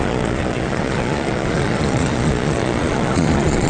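Steady background hubbub of a busy exhibition hall, a blend of distant crowd murmur and hall noise, with one short clatter about three seconds in.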